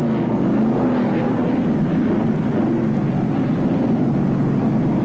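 A pack of NASCAR stock cars running flat out, their V8 engines making a steady, loud drone.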